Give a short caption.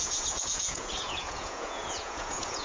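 Small birds chirping.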